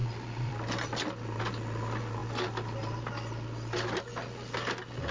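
JCB 3DX backhoe loader's diesel engine running steadily under load, with a series of irregular sharp knocks and scrapes as the backhoe bucket works against large rocks.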